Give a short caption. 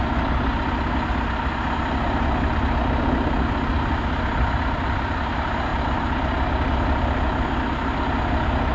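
Mack Granite roll-off truck's diesel engine running steadily at idle, with a steady high whine over it while the tarp arm is working.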